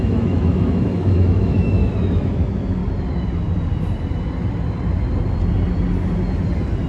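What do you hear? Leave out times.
Tour bus driving.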